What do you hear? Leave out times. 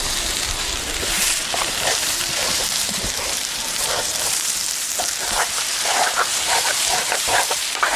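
Soya chunks and scrambled egg sizzling in a frying pan.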